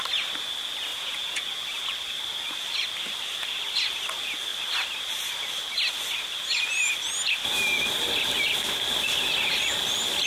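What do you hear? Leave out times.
Bushveld ambience: a steady high-pitched insect drone with many short bird chirps over it.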